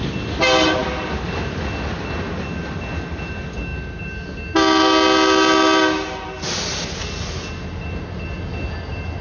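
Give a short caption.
Diesel freight locomotive air horn sounding at a grade crossing.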